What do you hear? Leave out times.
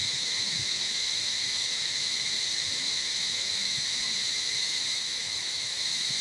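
Steady high-pitched drone of an insect chorus.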